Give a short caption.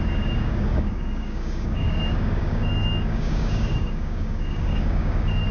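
Articulated lorry reversing onto a loading dock.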